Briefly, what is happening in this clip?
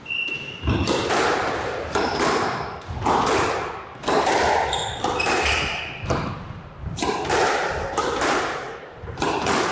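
A squash rally.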